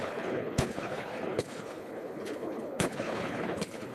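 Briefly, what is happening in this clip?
Fireworks going off: about eight sharp bangs at irregular intervals, with a steady crackling noise between them.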